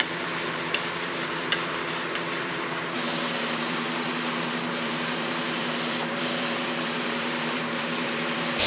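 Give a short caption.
Spray gun hissing as it sprays finish onto a wooden bench.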